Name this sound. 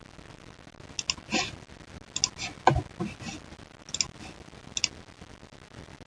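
clicking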